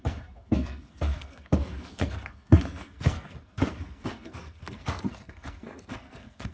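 Clear plastic wrapping rustling and crinkling in irregular bursts, mixed with knocks as plastic-wrapped boxes of disposable lighters are handled.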